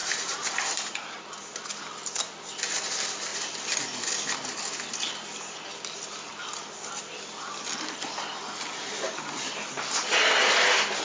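Popcorn rustling and clicking in a plastic bowl as a hand picks through it, with light crunching while it is eaten. A short, louder scrape near the end.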